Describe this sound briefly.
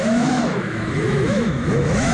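Quadcopter's electric motors and propellers whining.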